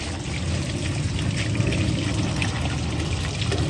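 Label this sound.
water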